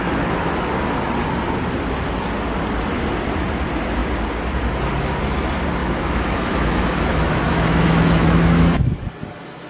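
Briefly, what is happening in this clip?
Boeing 737 jet engines at takeoff power.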